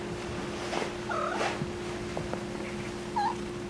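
Young kittens mewing: two short, faint mews, one about one and a half seconds in and another near the end, over a steady low hum.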